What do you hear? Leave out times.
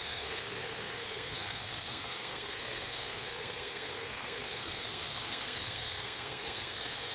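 Angle grinder with a sanding disc running against a wooden blank spinning on a lathe: a steady high whine over an even sanding hiss, the whine's pitch wavering slightly as the pad is worked over the surface.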